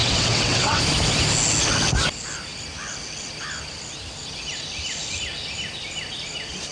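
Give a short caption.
Field ambience of insects buzzing at a steady high pitch with repeated short high chirps.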